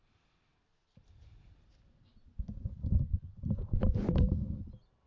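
A low, irregular rumble that grows about a second in, is loudest from about two and a half to four and a half seconds in with a few sharp clicks, and then dies away.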